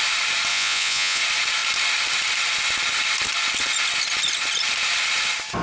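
Fast-forwarded workshop sound while an antique chair back is glued and clamped: a steady high hiss crowded with quick clicks and taps from handling the wood and clamps. It cuts off abruptly near the end to quiet room tone.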